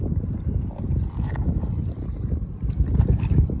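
Wind buffeting the microphone: an uneven low rumble throughout, with a few faint rustles and clicks from seaweed and stones being handled.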